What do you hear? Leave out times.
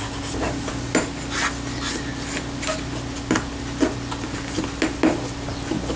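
A small tool scraping and ticking against the inside of a camera's metal lens-mount ring as dried, migrated grease is cleaned out of its grooves: faint rubbing broken by a few sharp little clicks.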